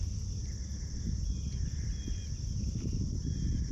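Steady high-pitched insect chorus, over an uneven low rumble with soft knocks. A few short high chirps break through about every second or so.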